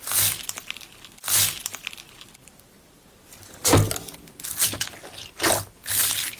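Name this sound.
slime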